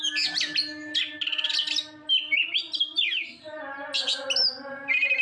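Oriental magpie-robin (kacer) singing in full voice: a fast, varied run of clear whistles, sliding notes, chirps and rapid trills, with only brief breaks. A steady low hum runs underneath.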